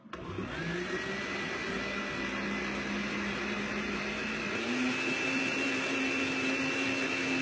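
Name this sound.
blender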